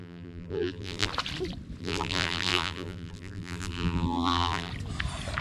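Muddy water splashing and sloshing in irregular bursts as hands work through a wet, muddy field after fish.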